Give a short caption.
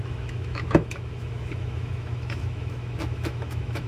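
Small metal clicks and taps from a Daiwa Saltist 30 level-wind reel's star drag adjuster being fitted and turned by hand, its drag clicker ticking irregularly.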